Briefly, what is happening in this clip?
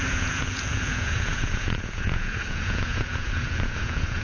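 Personal watercraft (jet ski) engine running at speed under heavy wind buffeting on the microphone, with water spray hissing against the hull.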